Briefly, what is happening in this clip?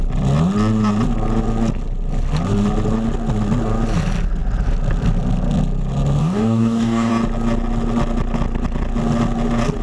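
Racing jet ski's engine running hard, its revs rising and falling again and again as the craft jumps and turns.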